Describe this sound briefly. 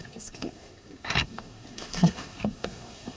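Scattered knocks, clicks and rustling from hands opening and handling a kiwi transport box, with light metallic clinks of its latches.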